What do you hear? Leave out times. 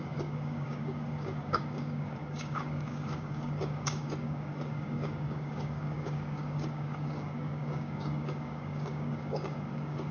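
Close mouth sounds of eating: crunchy chewing of fresh Chinese cabbage leaf wrapped around rice.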